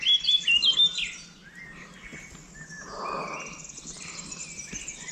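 Small bird singing: a quick run of high chirping notes in the first second and a half, then fainter, sparser chirps. A brief soft rush of noise comes about three seconds in.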